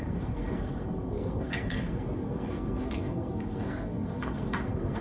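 Light clicks and crinkles of small plastic dipping-sauce cups being handled and pried open with long fingernails, the sharpest click right at the start and another about one and a half seconds in.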